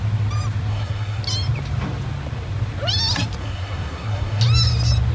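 Kittens mewing: about four short, high-pitched mews spaced roughly a second apart, the loudest about three seconds in, over a low steady hum.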